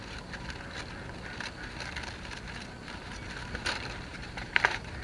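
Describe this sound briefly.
Thin bamboo strips clicking and rustling against one another as they are threaded over and under to weave a basket base.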